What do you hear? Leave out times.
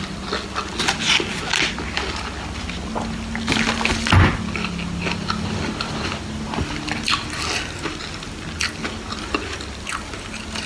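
A person chewing and biting food with scattered small crunches, typical mukbang eating sounds.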